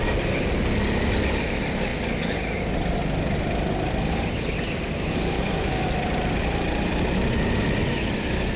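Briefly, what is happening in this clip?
Indoor rental kart's engine heard from the driver's seat, running hard.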